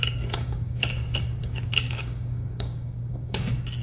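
Irregular light metallic clicks and taps as a tool works the front band servo adjuster of a 1955 Oldsmobile Hydra-Matic transmission, the adjuster being set until the servo piece wiggles freely.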